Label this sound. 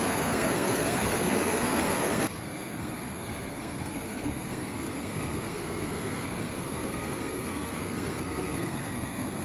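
river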